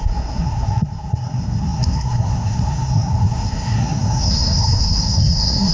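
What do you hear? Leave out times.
Outdoor ambience.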